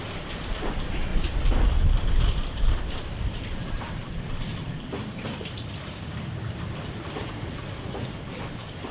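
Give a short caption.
Rain falling, a steady patter of drops, with two long rolls of thunder.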